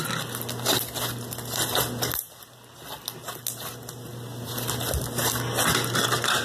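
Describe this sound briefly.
Blue fishbowl slime being stretched and squished by hand, giving irregular wet clicks, pops and crackles.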